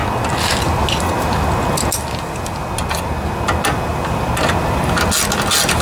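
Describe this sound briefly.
Ratchet wrench clicking as gas tank bolts are run in on a mower engine.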